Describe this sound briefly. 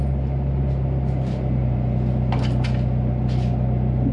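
Scattered light plastic clicks and rustles as the oil evacuation pump's hose and canister are handled, over a steady low hum.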